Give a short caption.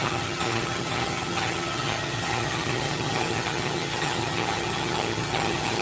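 Small electric screw oil press running steadily while pressing cacao nibs, separating the cacao butter from the cacao powder: a continuous motor hum with a low drone that does not change.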